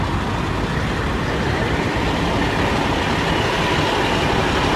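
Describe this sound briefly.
Heavy vehicle engines running.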